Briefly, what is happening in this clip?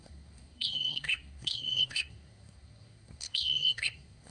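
Ashy tailorbird singing.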